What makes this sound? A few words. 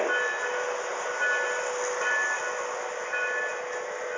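model train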